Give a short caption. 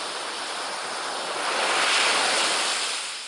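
Small waves breaking and washing up a sandy beach.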